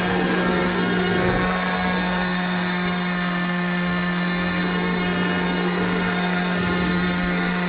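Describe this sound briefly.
RC model airplane's motor and propeller running steadily in flight, a low drone with a whine of many overtones. Picked up up close by a keychain camera taped to the airframe.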